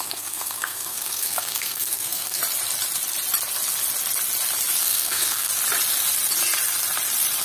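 Dried prawns sizzling in hot oil in an iron kadai, the sizzle growing louder over the first few seconds as they fry, with a few light clicks of a steel spoon stirring them.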